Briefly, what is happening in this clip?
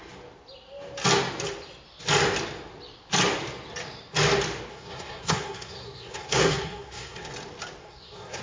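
Swinging church bells starting a full peal.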